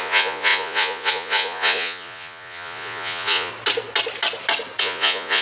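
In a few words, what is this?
hammer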